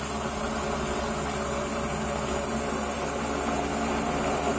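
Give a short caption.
Four-flute solid end mills slotting 1.2379 (D2) tool steel on a CNC milling machine: a steady, pitched cutting whine over machine noise.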